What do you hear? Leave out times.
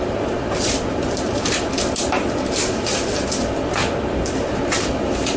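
Trading cards in plastic sleeves being handled and sorted: irregular plastic clicks, taps and rustles as cards are slid through the fingers and set down in stacks.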